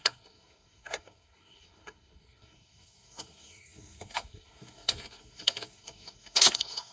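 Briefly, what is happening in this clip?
Irregular clicks, taps and knocks of roof-rack crossbar hardware being handled and fitted, over a faint low hum.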